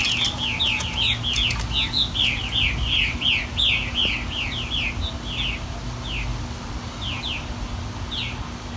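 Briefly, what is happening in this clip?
Purple martins giving alarm calls while mobbing a Cooper's hawk.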